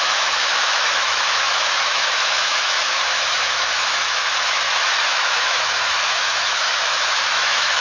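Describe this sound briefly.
Giant hanging strings of firecrackers going off together, so many reports at once that they merge into one continuous, dense crackle that holds steady throughout.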